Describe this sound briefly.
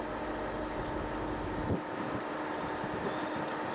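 LMS Jubilee class 4-6-0 steam locomotive running slowly through station pointwork towards the listener, hissing steam.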